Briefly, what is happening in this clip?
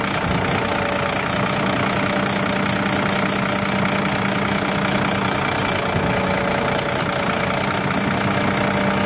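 Diesel engine of a 2003 Kalmar DCD150-12 container forklift idling steadily, heard close at the open engine bay.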